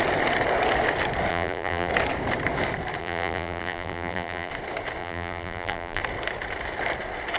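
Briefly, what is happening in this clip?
Bicycle being ridden over a rough path: steady tyre noise with small rattles and clicks from the bike, plus some wind on the microphone.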